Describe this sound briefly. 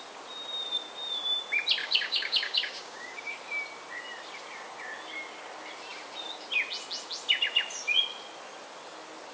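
Common nightingale singing.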